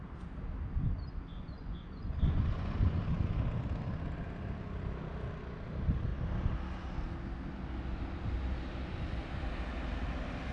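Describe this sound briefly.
Outdoor ambience dominated by a low, unsteady rumble.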